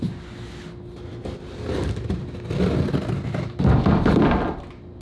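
A large cardboard shipping box being opened by hand and with scissors: rustling and scraping cardboard, then a cluster of loud thumps about three and a half seconds in and a short sharp scrape near the end.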